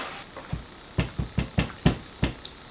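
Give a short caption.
Steam generator iron pressing linen.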